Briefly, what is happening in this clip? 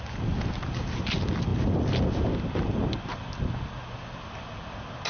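Toy BB-gun Uzi firing single shots at intervals: a handful of sharp snaps spread out.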